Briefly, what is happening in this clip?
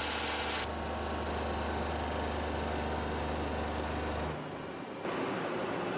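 Hwacheon CUTEX-180A turning center's 50 mm live tool face-cutting carbon steel 3 mm deep.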